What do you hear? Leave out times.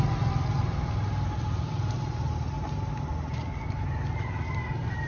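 A motor vehicle's engine running steadily, slowly getting quieter.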